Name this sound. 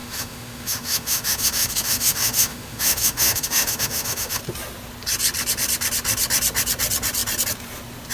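pen on paper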